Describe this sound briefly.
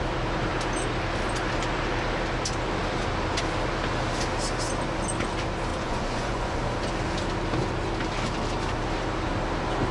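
MCI 96A3 coach's diesel engine idling steadily while the bus stands at a stop, heard from inside the cabin.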